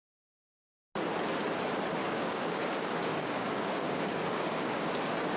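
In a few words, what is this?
noise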